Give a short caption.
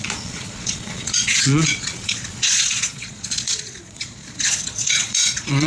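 Spoons and plates clinking in many short, irregular knocks as food is served and eaten at a shared meal.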